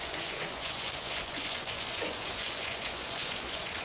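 Steady rain falling, an even hiss of dense drops with no letup.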